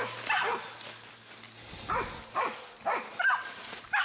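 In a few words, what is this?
dog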